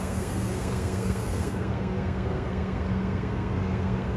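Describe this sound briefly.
Paint booth fans running with a steady hum.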